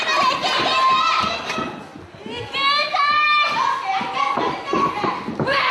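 High-pitched voices shouting and calling out in a wrestling hall. A short lull comes about halfway, then one long drawn-out yell.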